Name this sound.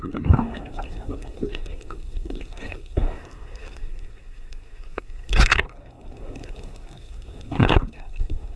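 water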